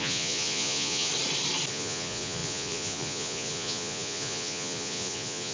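Shower turned on, its water spraying in a steady hiss from under half a second in.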